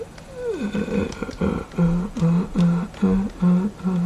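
A man humming to himself: a sliding note, then a run of short, evenly spaced low notes, about two or three a second. A few faint clicks sound under it.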